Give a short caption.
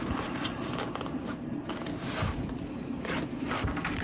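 Soft, irregular scratching and rustling of art tools working on a sketchbook's paper pages.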